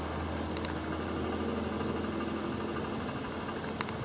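Steady low hum and fan hiss of a running computer. A faint mouse click comes about a second in and another at the end.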